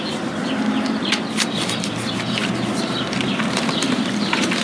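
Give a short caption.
Hands crushing and squeezing lumps of dried blue powder crumble, a steady crunchy crackling with many sharp little cracks as the lumps break, and powder sifting back down between the fingers.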